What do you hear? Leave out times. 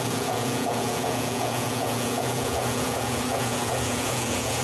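Masisa DP1334 single-disc floor polisher running steadily with a hum, its 0.75 HP motor turning a fiber pad across wet, soapy floor tiles.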